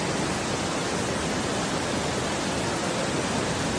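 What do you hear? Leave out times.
Fast-flowing floodwater rushing along a street during heavy rain: a steady, even rushing noise with no breaks or separate splashes.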